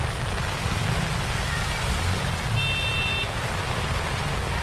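Heavy typhoon rain pouring steadily on a flooded street, with a car driving through the water close by. A short high beep sounds about three seconds in.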